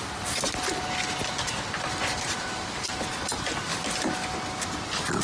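Scattered light clicks and taps of raccoons moving about close to the phone on a wooden deck, with a brief vocal sound near the end.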